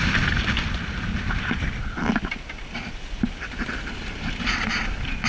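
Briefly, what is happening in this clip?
Wind buffeting the microphone and sea noise aboard a sailing yacht under way in rough water.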